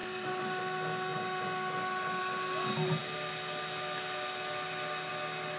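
Home-made CNC milling machine's spindle running steadily, a whine of several fixed pitches over a rushing hiss, as its engraving bit cuts isolation tracks into a copper-clad circuit board. A short burst of noise comes near the end.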